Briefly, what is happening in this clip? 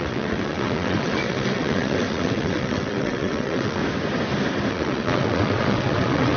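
Loaded BNSF coal train cars rolling and clattering across a railway overpass.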